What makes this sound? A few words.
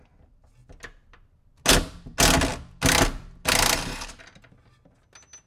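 impact wrench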